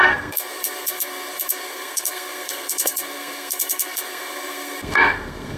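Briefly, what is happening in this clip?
A metal whisk ticking rapidly against a glass mixing bowl as batter is stirred.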